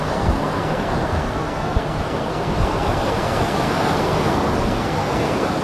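Beach ambience: a steady wash of surf with wind on the microphone, broken by a few brief low bumps in the first three seconds.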